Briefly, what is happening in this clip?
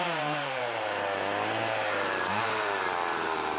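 Stihl MS 170 two-stroke chainsaw cutting into a wooden post for carving, its engine pitch wavering under load and rising and falling as the throttle is worked. The engine drops back to a low pitch briefly several times.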